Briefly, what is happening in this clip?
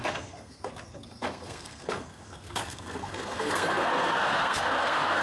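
Water lapping and slapping against a stone edge in small splashes.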